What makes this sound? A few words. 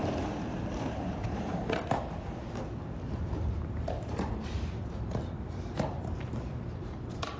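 skateboard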